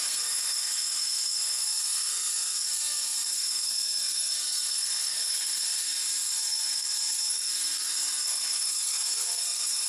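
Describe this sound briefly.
HK450 electric 450-size RC helicopter running in hover: its brushless motor and gears give a steady, high-pitched whine that holds its pitch, with the spinning rotors under it.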